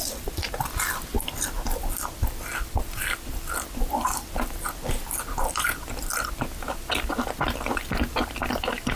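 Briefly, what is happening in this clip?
Close-miked eating of yakgwa cookies.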